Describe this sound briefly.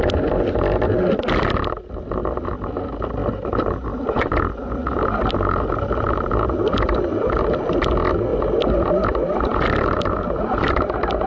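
Radio-controlled rock crawler driving through a shallow creek, heard from a camera mounted on the truck: its electric motor and drivetrain run steadily while water splashes and rocks clatter under the tyres, with many short clicks.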